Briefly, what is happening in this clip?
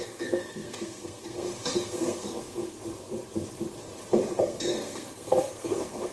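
A spatula stirring chicken apretada in a saucepan on the stove, giving irregular scrapes and knocks against the pot.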